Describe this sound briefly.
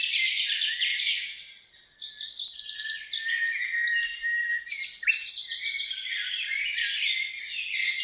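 Songbirds singing.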